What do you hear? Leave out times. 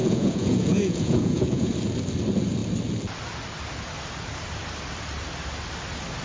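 Heavy rain.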